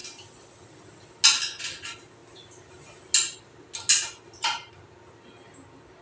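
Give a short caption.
Sharp clinks and taps of metal fittings and tools against a ceramic toilet cistern, in irregular groups.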